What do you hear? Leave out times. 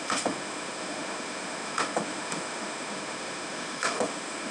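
Computer mouse clicking.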